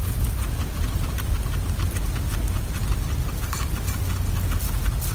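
A guinea pig chewing hay close to the microphone: a rapid, faint run of small crunching clicks.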